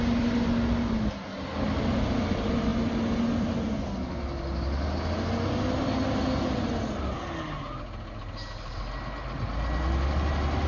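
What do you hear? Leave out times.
Foton FL958G wheel loader's diesel engine running under load, revving up and dropping back several times as the machine drives and works its bucket.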